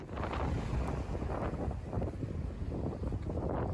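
Wind buffeting the microphone outdoors: an uneven low rumble that swells in gusts, strongest about half a second in and again near the end.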